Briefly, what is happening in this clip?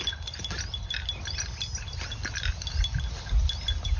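Cattle grazing close by, tearing and munching grass in irregular crunches over a low rumble. A faint, steady high-pitched ringing runs underneath throughout.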